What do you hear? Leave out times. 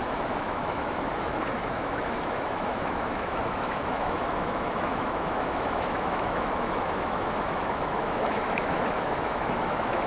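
Fast, shallow stream rushing over rocks, a steady rush of water.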